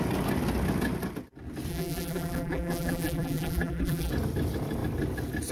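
Small fishing boat's outboard motor idling, a steady low drone with a light regular ticking about four times a second. The sound drops out briefly about one and a half seconds in, then resumes.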